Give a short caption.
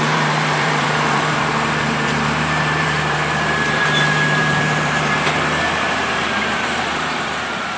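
Fendt 820 Vario tractor's six-cylinder diesel engine running steadily under load as it pulls a slurry tanker and manure injector past.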